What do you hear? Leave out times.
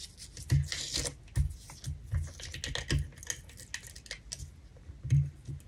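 Handheld adhesive tape runner (Stampin' Up! SNAIL) being run along small paper die-cut pieces: faint scattered clicks and short crackling rustles of the dispenser and the paper.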